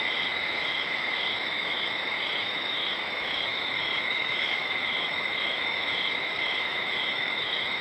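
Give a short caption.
Night insect chorus of crickets.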